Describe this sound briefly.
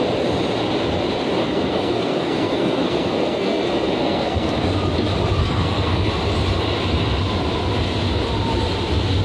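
Interior of an R62A subway car running on the track: steady wheel and track noise.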